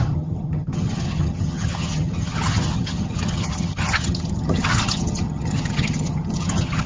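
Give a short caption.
A hand mixing raw chicken pieces with crisp fried onions, oil and spice powders in a glass bowl.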